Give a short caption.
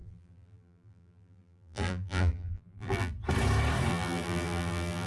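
Ryobi cordless driver spinning a socket on an M8 hex bolt, driving it through a pine furring strip into a rivnut in the van wall: a few short bursts.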